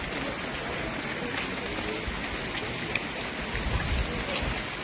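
Heavy rain falling steadily, with a few sharper drop ticks.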